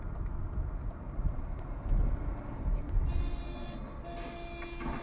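Car moving slowly in city traffic, heard from inside: a steady low engine and road rumble with a few knocks. From a little past halfway, a held high-pitched tone made of several stacked pitches joins in.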